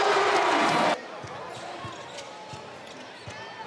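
Arena crowd cheering a made three-pointer, cut off suddenly about a second in. After that, quieter court sound: a basketball being dribbled, with faint scattered knocks.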